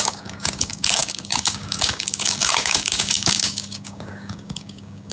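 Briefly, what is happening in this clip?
Plastic wrapping being torn and crinkled off a toy capsule, in irregular crackly bursts with pauses between them.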